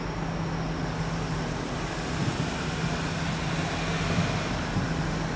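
Distant aerial firework shells bursting, heard as dull low booms several times, the strongest near the end, over a steady low hum.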